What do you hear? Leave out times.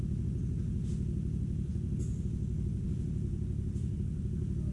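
A steady, loud low machine hum whose pitch does not change.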